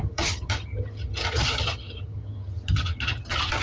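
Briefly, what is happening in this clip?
A clear acrylic stamping block with a rubber stamp clicking and tapping as it is set down and pressed by hand onto paper cards, with paper rustling and sliding in between.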